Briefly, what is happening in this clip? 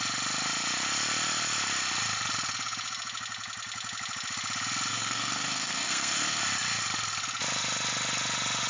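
Royal Enfield Himalayan's 411 cc air-cooled single-cylinder engine running with a steady pulsing exhaust note, a little throaty, the revs rising and falling a few times.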